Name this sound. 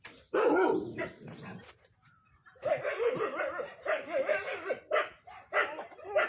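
rooster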